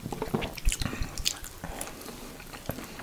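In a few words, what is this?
chewing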